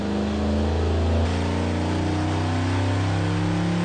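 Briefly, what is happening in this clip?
327 cubic-inch Chevrolet small-block V8, breathing through stock exhaust manifolds, running hard under load on an engine dynamometer during a full-throttle pull. Its speed sweeps up toward about 5,500 rpm.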